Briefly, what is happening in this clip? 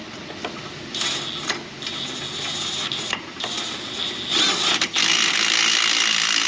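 Socket wrench work on a front-suspension nut.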